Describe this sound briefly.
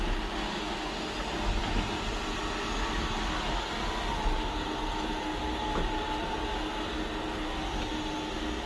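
Robot vacuum cleaner running across the floor: a steady mechanical hum of its motor and brushes.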